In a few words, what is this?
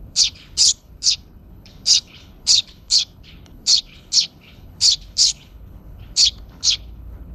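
sparrow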